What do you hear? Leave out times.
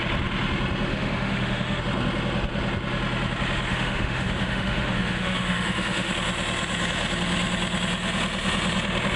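Caterpillar 416C backhoe loader's diesel engine running steadily at low revs while the backhoe arm is worked, its note dropping slightly a few times as the hydraulics take load.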